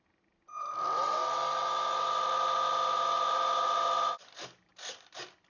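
Small electric motor of a remote-control model airboat spinning up its propeller with a briefly rising whine, running steady and high-pitched for about three and a half seconds, then cutting off suddenly. Then a string of short rasping whirrs as the rudder servos move.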